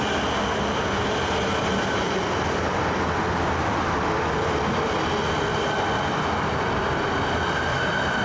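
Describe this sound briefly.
Siemens Nexas electric suburban train running past close by: a steady loud rumble of wheels on rails, with thin steady whining tones above it.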